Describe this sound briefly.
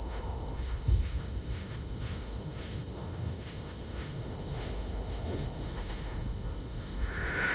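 A steady, high-pitched insect chorus.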